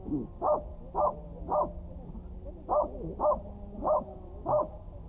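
A small dog barking repeatedly in short, high yaps, about two a second with a brief pause partway through.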